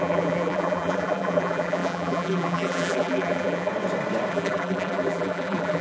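A steady mechanical hum that does not change, with faint indistinct voices beneath it.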